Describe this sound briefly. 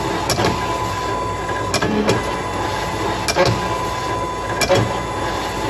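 Silhouette Cameo cutting machine used as a pen plotter, its motors running steadily as the pen carriage and mat rollers move.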